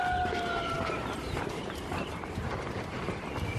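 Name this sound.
goat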